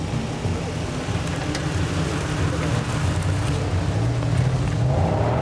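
Jeep Wrangler's engine running at crawling speed off-road, revving higher about five seconds in.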